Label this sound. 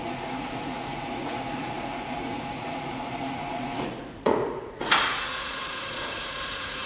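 filling machine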